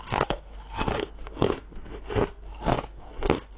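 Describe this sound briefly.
Ice being bitten and chewed: a steady run of sharp, close crunches from a matcha-powder-coated ice bar breaking between the teeth.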